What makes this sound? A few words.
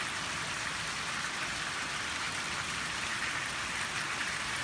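rain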